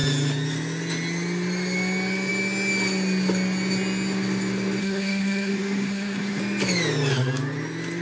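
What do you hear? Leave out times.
Celery being juiced in a centrifugal juicer: the motor runs with a steady whine.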